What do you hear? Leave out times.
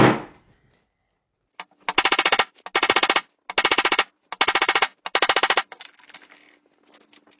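A hammer striking a hole punch through foam-backed Mylar, about six sharp blows in quick succession, each with a short metallic ring.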